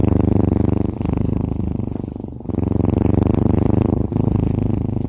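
Kitten purring loudly and close up: a low, rapid rumble in cycles of about a second and a half, with a short break between each.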